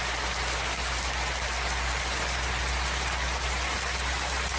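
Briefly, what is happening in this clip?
Steady rain falling on wet ground and puddles, with occasional sharper drips and a steady low hum underneath, growing a little louder.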